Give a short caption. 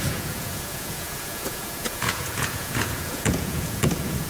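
Basketball bouncing on a hardwood court after a made free throw.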